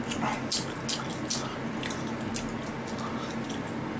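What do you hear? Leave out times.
Eating sounds.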